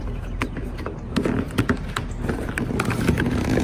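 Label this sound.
adhesive tape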